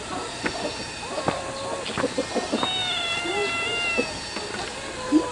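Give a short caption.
Cat meowing again and again in short bending calls.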